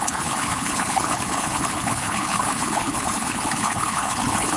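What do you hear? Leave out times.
A stream rushing over rocks: a steady, unbroken rush of water.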